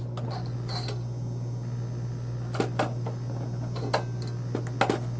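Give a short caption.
Small plastic clicks and taps as a replacement motor is pressed into the green plastic motor arm of a JJRC H26 quadcopter and the arm halves are worked together, over a steady low hum.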